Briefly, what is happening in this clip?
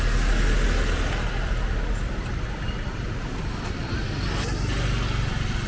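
Light street traffic passing close by.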